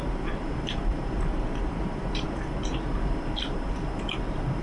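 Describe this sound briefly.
Bubble gum being chewed close to a clip-on microphone.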